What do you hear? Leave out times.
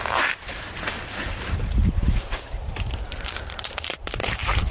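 Rustling and crackling of corn leaves and husk as an ear of sweet corn is grabbed and pulled off the stalk.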